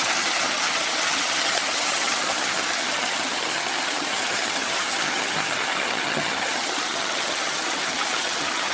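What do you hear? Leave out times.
Waterfall rushing.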